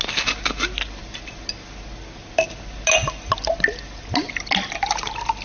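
Glass whisky bottle and drinking glass clinking and knocking in a string of sharp taps, the loudest about two and a half seconds in, then whisky poured into the glass near the end.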